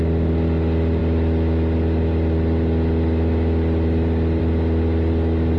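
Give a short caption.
Single-engine light airplane's piston engine and propeller droning steadily in flight, heard from inside the cabin. The pitch and level hold even throughout: the engine is at constant power.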